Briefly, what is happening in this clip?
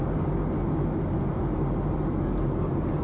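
Boeing 737-700 cabin noise in flight: the CFM56-7B turbofan engines and the airflow over the fuselage make a steady, deep drone.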